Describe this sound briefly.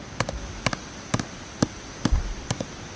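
Small hatchet tapping into a thin stick of wood to split kindling.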